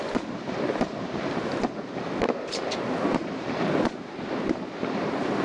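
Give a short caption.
Fireworks going off.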